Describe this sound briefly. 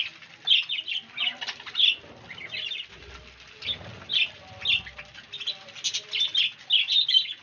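A flock of budgerigars chirping and chattering without a break, short warbling calls overlapping each other.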